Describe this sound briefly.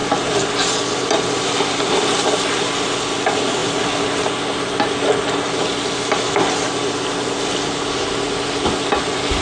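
Wooden spatula stirring and scraping rice cakes and bok choy in a frying pan over a steady sizzle, with scattered clicks of the spatula against the pan.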